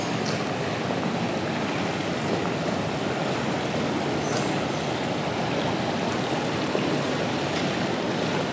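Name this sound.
pool waterfall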